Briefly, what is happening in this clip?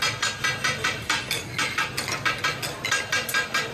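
Katakat chopping.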